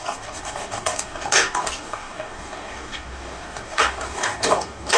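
A handful of sharp clicks at uneven intervals as a knife works against a live mud crab's hard shell.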